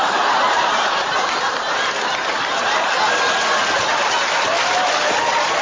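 Studio audience laughing and applauding together, breaking out suddenly and holding as a steady wash of clapping and laughter.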